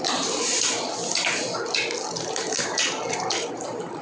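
Eating sounds from people eating grilled chicken and pork with their hands: chewing, lip smacks and meat being torn, heard as an irregular scatter of short wet clicks and smacks.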